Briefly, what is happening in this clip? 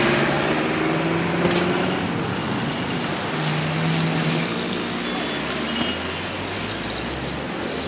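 Busy street traffic, with engines running and vehicles passing steadily.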